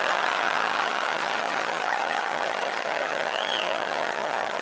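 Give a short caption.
A large audience laughing and applauding in one steady wash of sound, with a few single voices rising out of it.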